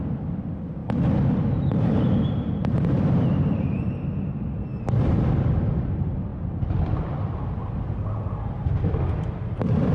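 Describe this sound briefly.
Aerial firework shells bursting overhead.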